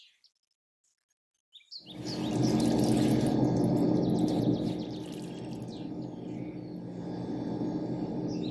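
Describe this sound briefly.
Small birds chirping and twittering in repeated short phrases.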